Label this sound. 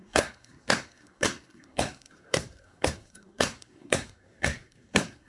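hammer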